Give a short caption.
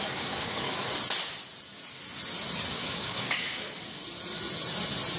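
Gas brazing torch flame hissing steadily while it heats a copper pipe fitting red-hot for silver brazing.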